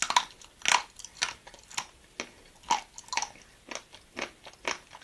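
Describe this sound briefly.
Biting into and chewing dry, crumbly black edible clay, crunching.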